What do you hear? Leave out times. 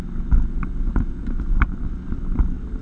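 2016 Toyota Tacoma driving slowly up a rough gravel trail, heard from inside the cab: a steady engine hum and low road rumble.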